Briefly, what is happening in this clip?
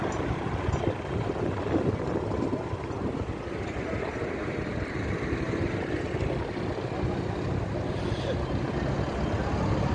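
Tractor engines running steadily in a convoy, with wind rushing over the microphone.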